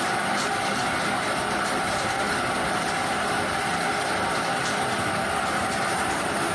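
Air-blown bingo ball machine running: the blower motor whirs steadily while plastic bingo balls clatter against the steel wire cage.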